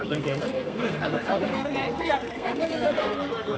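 Several people talking at once: overlapping chatter of a small group, with no other sound standing out.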